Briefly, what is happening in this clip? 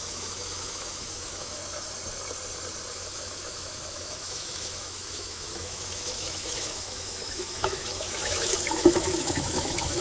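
Running water filling a plastic freezer bag of crappie fillets to the brim, to drive out the air before freezing.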